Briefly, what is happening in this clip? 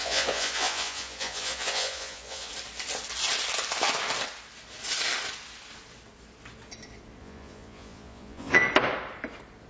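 Ceramic mugs and tumblers knocking and clinking as they are set down one by one on a kitchen cabinet shelf: a series of separate sharp knocks.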